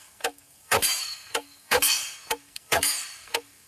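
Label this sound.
suppressed rifle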